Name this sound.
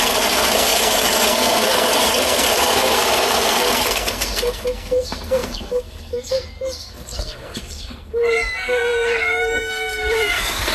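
sewing machine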